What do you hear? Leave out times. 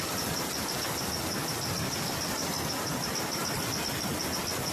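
Insect trilling steadily: a high, evenly pulsed buzz that never breaks, over a low background hiss.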